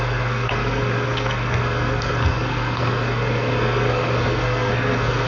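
Steady low background hum and hiss, with a few faint clicks of keyboard keys.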